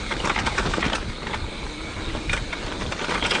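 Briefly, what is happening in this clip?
Mountain bike riding fast down a rooty dirt trail: tyres rumbling over the ground, with frequent sharp knocks and rattles from the bike over roots. A steady low wind rumble sits on the microphone.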